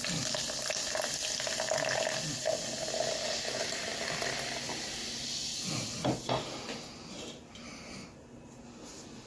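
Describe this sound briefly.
Energy drink poured from a can into a plastic shaker cup.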